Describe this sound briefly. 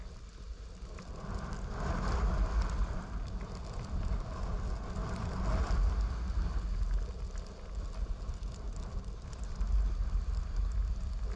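Snowboard sliding downhill over snow, its edges scraping and hissing as it turns, with wind buffeting the microphone.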